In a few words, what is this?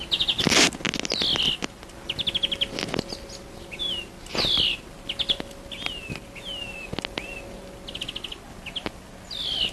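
songbird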